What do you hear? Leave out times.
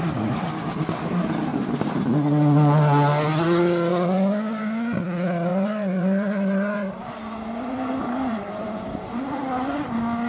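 Ford Puma Rally1 WRC car's 1.6-litre turbocharged four-cylinder engine running hard on a gravel stage. Its revs rise and fall again and again through gear changes and braking, and it swells loudest several times as it passes close.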